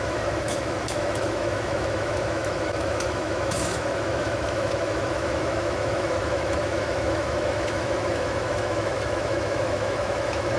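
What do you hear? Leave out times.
Stainless steel noodle cooker at the boil: a steady rushing hum of the heated water and burner, with a few light metal clinks as the noodle strainer baskets are handled.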